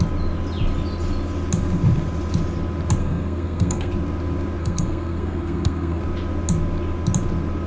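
Computer mouse clicking: a dozen or so faint, irregularly spaced clicks as colours are picked, over a steady faint hum.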